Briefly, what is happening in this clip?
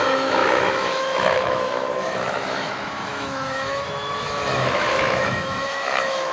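Align T-Rex 700 radio-controlled helicopter flying aerobatics: the tone of its motor and rotor keeps rising and falling in pitch as it manoeuvres.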